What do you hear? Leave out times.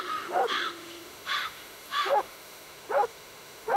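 Birds calling.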